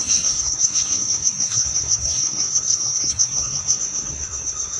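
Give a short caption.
Cricket chirping in a steady, fast-pulsing high trill that dips briefly late on.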